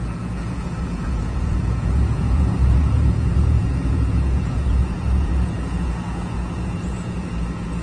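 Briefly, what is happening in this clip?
2014 Payne PH13 2.5-ton heat pump outdoor unit running in heating mode: a steady low hum from the compressor and condenser fan, with a few steady higher tones.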